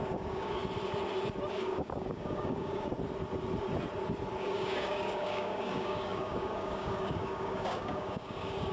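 Stainless-steel wire spiral scourer making machine running: a steady motor hum with a fast, continuous mechanical clatter.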